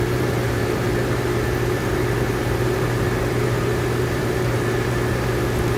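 Aquarium pump motor humming steadily, a constant low hum with no change.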